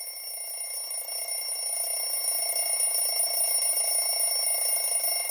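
A bell ringing continuously with a fast rattle and several steady high tones, growing louder. It is cut off suddenly near the end, and its tone rings on for a moment.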